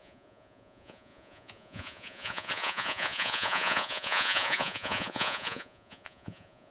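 Foil trading-card pack wrapper crinkling in the hands. Dense crackling starts about two seconds in, lasts about four seconds, then stops, leaving a few faint rustles.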